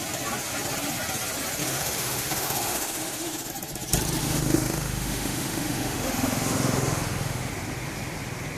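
A vehicle engine running steadily; about three and a half seconds in, a low, even hum starts abruptly and becomes the loudest sound.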